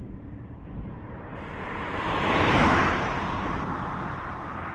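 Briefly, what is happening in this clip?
A car passing at speed.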